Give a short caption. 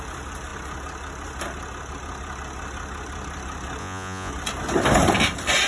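A heavy machine's engine running steadily as it works a stack of wrecked cars.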